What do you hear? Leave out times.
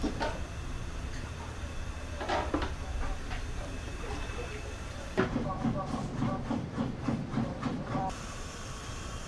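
Busy kitchen sounds.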